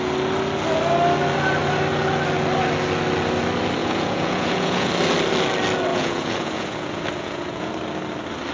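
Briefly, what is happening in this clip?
Several demolition pickup trucks' engines running on a dirt track.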